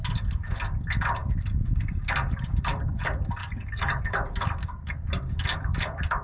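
Small waves slapping and splashing against a canoe's bow in a quick, irregular patter of several splashes a second, over a steady low rumble of wind buffeting the microphone.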